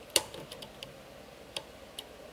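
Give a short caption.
A few small plastic clicks as a short data cable's connector is handled and pushed into its socket on an ASICMiner Tube board.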